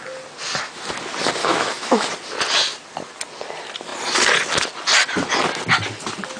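A pug playing rough with a large plush tiger toy: irregular short, noisy breaths and scuffling against the stuffed fabric, with a brief falling whine about one and a half seconds in and the loudest bursts around four to four and a half seconds in.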